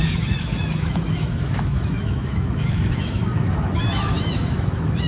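Young macaques screaming during a chase-fight: clusters of short, high-pitched, arching squeals, a few in a row near the start, again around the middle and near the end, over a steady low hum.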